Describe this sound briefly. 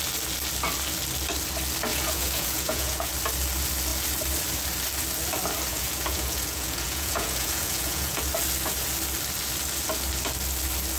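Food frying and sizzling in a pan while a spoon or spatula stirs it, with scattered sharp clicks and scrapes against the pan.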